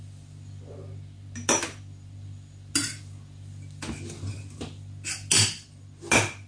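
Metal spoon clinking and knocking against a stainless steel saucepan while scooping thick fruit custard: about six separate clinks at uneven intervals, the loudest a little past the middle.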